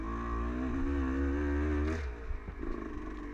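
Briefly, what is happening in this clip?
Dirt bike engine revving up and down while riding a rough trail.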